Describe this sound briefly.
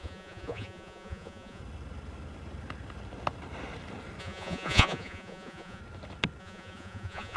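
Small splashes and sloshes of water at the bank's edge, mixed with light clicks and knocks of hands and tackle.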